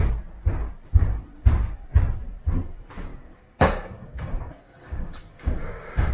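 Footsteps on a wooden floor, a steady walking pace of about two steps a second, with one sharp knock about three and a half seconds in.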